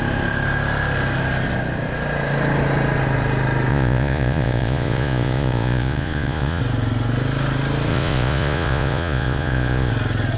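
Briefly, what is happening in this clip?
Can-Am Outlander XMR 570 ATV's V-twin engine running steadily as the quad rides along.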